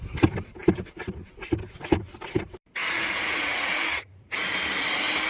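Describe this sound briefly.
Cordless drill boring into timber and driving screws, in a run of short bursts that start and stop abruptly. The motor whine rises and falls in pitch with each burst, and there are stretches of clicking between them.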